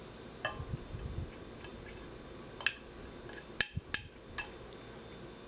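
A metal can of condensed milk clinking and tapping against the rim of a glass blender jar as it is tipped and emptied into the jar. About seven sharp clinks, most of them coming close together past the middle.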